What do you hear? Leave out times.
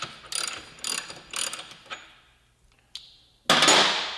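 A ratchet wrench with an axle socket working the rear axle nut of a motorcycle, its pawl clicking in short bursts.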